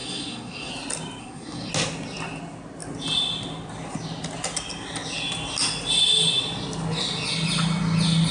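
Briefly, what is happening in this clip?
Plastic phone parts of an Infinix Hot S3 smartphone being handled and pressed into place during reassembly: light rustling and scraping.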